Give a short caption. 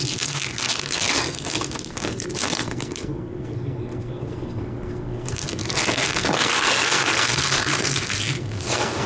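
Foil trading card packs being torn open and crinkled by hand, the wrappers rustling in repeated irregular bursts.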